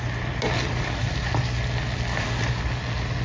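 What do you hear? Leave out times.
Sliced beef liver, tomatoes and onions sizzling steadily in a skillet as they are stirred with a wooden spoon. A few sharp clacks of the spoon on the pan come through.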